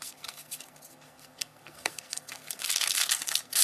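Foil wrapper of a Yu-Gi-Oh! booster pack crinkling loudly as it is torn open, starting about three seconds in. Before that there are a few soft clicks of cards being handled.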